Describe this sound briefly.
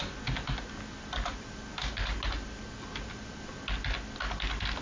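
Typing on a computer keyboard: short runs of quick keystrokes with pauses between them.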